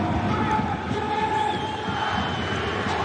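Football stadium crowd: a steady din of many voices with a few long held notes, as of fans singing.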